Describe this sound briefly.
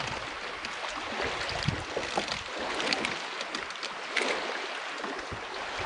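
Wind buffeting the microphone over lapping water, with a few light clicks and knocks.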